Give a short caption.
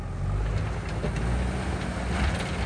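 JCB backhoe loader's diesel engine running under load as the machine pushes and levels soil and rock with its front bucket.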